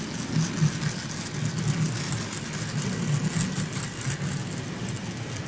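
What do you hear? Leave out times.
Diesel locomotive engine sound from the ESU LokSound decoder in an N scale ScaleTrains Tier 4 GEVO (GE ET44C4), playing from its small onboard speaker as the model pulls a long train of cars.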